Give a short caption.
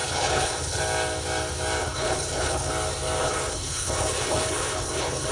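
Diesel freight locomotive horn played as a horn show.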